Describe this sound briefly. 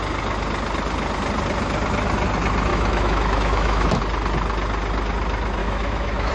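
Scania P380 tipper's diesel engine idling steadily.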